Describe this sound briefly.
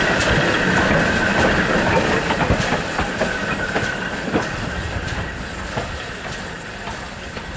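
GWR 5101 Class 2-6-2T steam tank engine No. 4160 pulling away with its cylinder drain cocks open.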